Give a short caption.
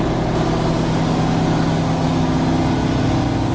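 Shop air compressor's motor running with a steady hum.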